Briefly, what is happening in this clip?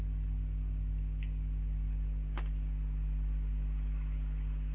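Steady electrical mains hum with a faint hiss behind it, picked up by the webcam's audio.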